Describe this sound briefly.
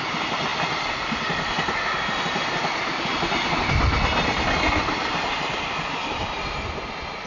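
A long JR Freight container train passing close by.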